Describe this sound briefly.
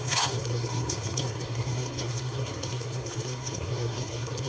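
Curry simmering in an aluminium pot on a gas stove: faint bubbling ticks over a steady low hum.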